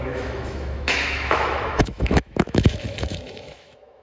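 A hockey puck smacks into the camera about halfway through with a sharp crack. A quick run of knocks and clatter follows as the camera is knocked down, then the sound drops away sharply near the end.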